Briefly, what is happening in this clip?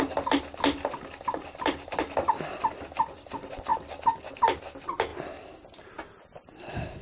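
Hand-pump brine injector being pumped up with air.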